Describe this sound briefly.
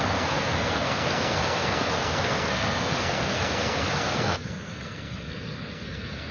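Jemez River rushing over rocks and pouring through the travertine of Soda Dam.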